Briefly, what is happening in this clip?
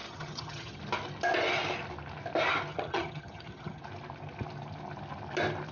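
A spoon stirring thick moong dal in a metal pot: irregular clinks and scrapes of the spoon against the pot.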